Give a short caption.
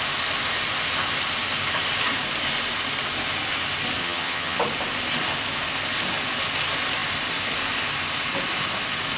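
Shiitake, enoki and negi sizzling steadily in a nonstick frying pan as they are stir-fried with wooden chopsticks, with an occasional sharp click of the chopsticks against the pan.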